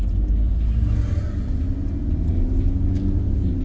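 Car engine and tyre noise heard from inside the cabin while driving: a steady low rumble, with the engine note rising from about a second in as the car accelerates.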